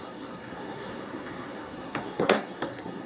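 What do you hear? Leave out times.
Small toiletry bottles and plastic items being picked up and set down on a wooden dressing table.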